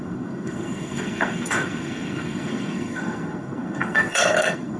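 A small wooden cube lands in an empty tin can with a metallic clatter about four seconds in, the loudest moment, after a couple of light clicks around two seconds. The cube is being sorted into the can by a SCORBOT-ER4u robot arm's gripper.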